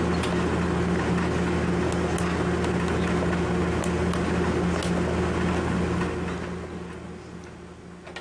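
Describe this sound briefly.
A handful of light, sharp clicks from the plastic parts of a Graco baby walker and its bead toys, over a steady low hum.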